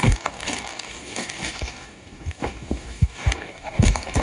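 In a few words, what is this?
digging tool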